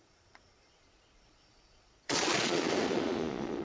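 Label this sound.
rifle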